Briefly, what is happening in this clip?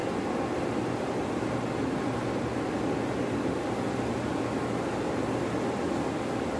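Steady, loud drone of running fan blowers and air-handling machinery in a building plant room, with a faint low hum under it.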